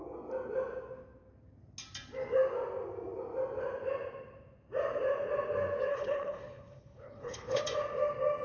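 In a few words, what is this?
dog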